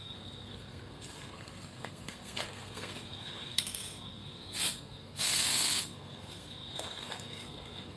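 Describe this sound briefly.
Aerosol spray can hissing in about seven short bursts as black paint is sprayed onto a bowling shoe's midsole, with a few small clicks between.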